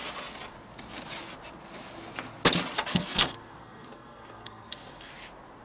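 Cardboard shipping box being handled: short rustling scrapes, with a loudest cluster of sharp knocks and cracks about two and a half seconds in.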